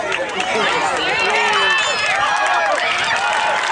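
Sideline crowd of many overlapping voices yelling and cheering as a ball carrier runs into the open field, holding loud throughout.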